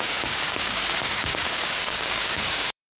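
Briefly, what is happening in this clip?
Steady rain falling: an even hiss dense with sharp drop ticks.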